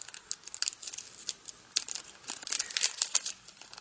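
Cellophane wrap crinkling and tearing as fingers peel it off a small perfume box: a quiet, irregular run of sharp crackles.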